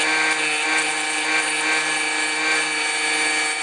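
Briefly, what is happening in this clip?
A DC 24V mini lathe's small motor running at steady speed with a whine.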